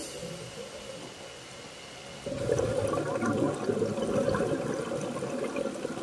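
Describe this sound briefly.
Scuba diver breathing through a regulator underwater.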